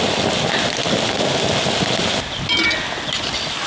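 Goja pastries deep-frying in oil in an iron wok, a steady sizzle and crackle of bubbling oil as they fry to golden. Past the midpoint, a slotted steel spoon clinks once against the wok.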